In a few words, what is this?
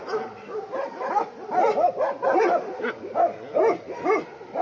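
dog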